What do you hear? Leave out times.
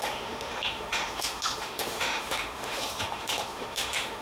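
Boiled crab legs and lobster shells being cracked and picked apart by gloved hands, with chewing and the odd clink of cutlery: a steady run of sharp crackles and clicks throughout, over a faint steady hum.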